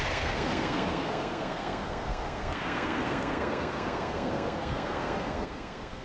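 Ocean surf washing up a beach, swelling twice, with wind rumbling on the microphone.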